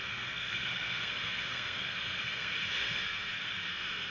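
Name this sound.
scooter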